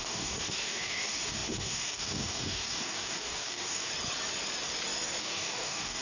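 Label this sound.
toy motor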